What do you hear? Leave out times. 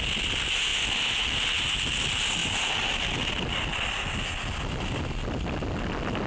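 Strong wind buffeting the microphone: a loud, steady rushing noise with no distinct events.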